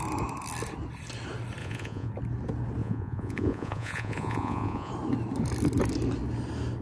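Spinning reel being cranked to reel in a hooked fish, the reel's gears and handle mechanism turning with scattered clicks and scrapes.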